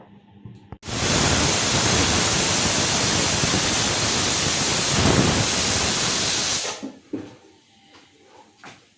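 Prestige Deluxe aluminium pressure cooker giving its whistle: a loud jet of steam hisses out under the lifted weight, starting abruptly about half a second in and cutting off suddenly some six seconds later. The whistle is the sign that the cooker has come up to full pressure.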